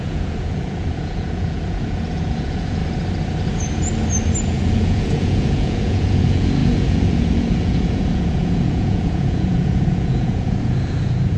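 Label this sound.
vehicle engine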